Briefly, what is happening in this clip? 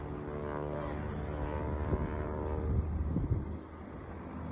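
Propeller-driven aerobatic airplane engine droning as it manoeuvres, its pitch rising and falling.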